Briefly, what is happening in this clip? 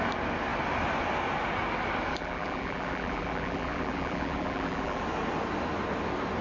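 GWR intercity train running past along the platform: a steady rumble of wheels on rail and running gear.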